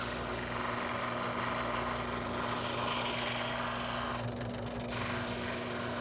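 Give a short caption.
Drill press spinning a drum sander, with a steady motor hum under the rasping hiss of a wooden lure body being pressed against the sanding sleeve to shape its edge.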